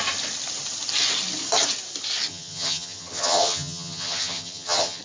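Metal spoon stirring and scraping a sizzling biryani masala of fried onions, tomato and oil in a metal pot: repeated scraping strokes, about two a second, over a steady sizzle.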